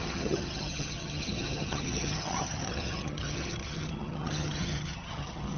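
Boat's outboard motor running steadily at trolling speed, with wind buffeting the microphone.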